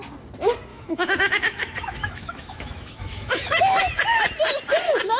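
Girls laughing: a quick run of giggles about a second in, then louder, high-pitched laughter from about three and a half seconds in.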